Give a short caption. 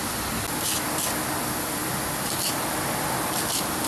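Hand wire brush scrubbing metal in about nine short, scratchy strokes spaced irregularly, cleaning electrical contacts.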